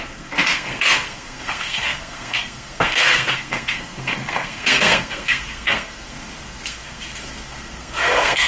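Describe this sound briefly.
A hockey-card box being unpacked by hand: a cardboard outer box and a metal tin clicking, knocking and scraping as they are opened and set down, with rustling of card packaging.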